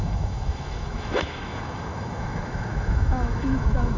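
A golf pitching wedge striking the ball from the fairway turf: one sharp, crisp click about one and a half seconds in.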